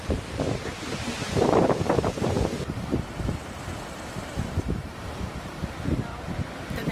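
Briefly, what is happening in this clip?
Ocean surf washing over shoreline rocks, a steady rushing wash.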